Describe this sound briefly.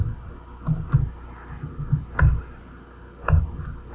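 Computer keyboard keystrokes and mouse clicks at an irregular pace, each with a dull knock beneath it.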